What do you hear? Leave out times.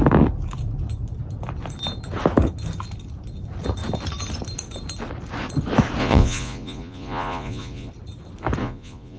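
Shepherd-mix dog chewing and gnawing at a plush fabric toy: irregular crunches and clicks, with her metal collar tags jingling.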